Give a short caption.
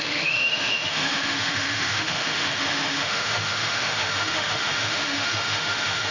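Ryobi cordless drill boring through a wooden cabinet board with a spade bit.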